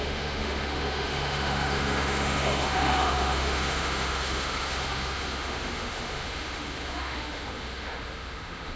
Walking in the market, Traffic sound, Garbage truck arrives.